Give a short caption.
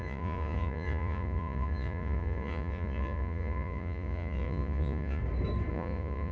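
Passenger train running at a steady speed: a continuous low rumble with a steady whine that holds its pitch, and occasional clicks and knocks from the wheels on the track.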